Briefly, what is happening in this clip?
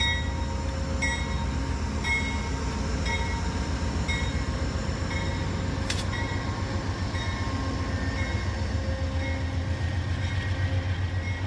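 Amtrak passenger train behind a GE P42DC diesel locomotive passing close by, with a low rumble of engine and wheels.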